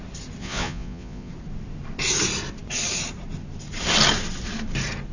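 Marker pen drawing straight lines along a ruler on brown cardboard: several short strokes, the loudest about two to three seconds in.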